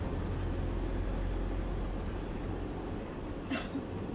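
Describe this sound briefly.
Steady low rumble of a moving minivan heard from inside its cabin: engine and tyre road noise while driving.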